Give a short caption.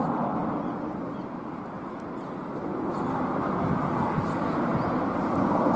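Road traffic: a steady rush of car tyres and engines that swells and fades as vehicles pass.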